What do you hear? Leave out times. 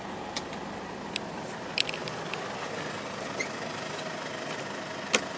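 Scattered sharp clicks and knocks of a Mitsubishi Pajero's plastic cargo-area trim and cover panels being handled.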